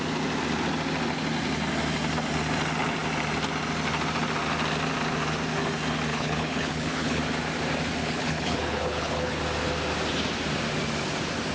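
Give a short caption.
City street traffic noise with wind on the microphone.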